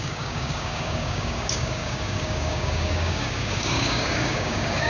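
Steady low rumble of a road vehicle running, with a couple of brief clicks.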